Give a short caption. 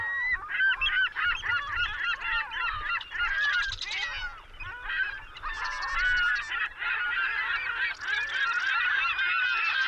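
A flock of geese calling.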